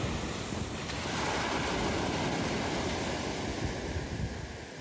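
Small ocean waves breaking at the shore and washing up the sand. The wash swells about two seconds in and then ebbs away, with wind buffeting the microphone.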